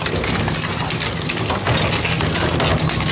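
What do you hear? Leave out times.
Crushing machine running with a steady low hum, with irregular cracking and crunching as the material fed to it breaks.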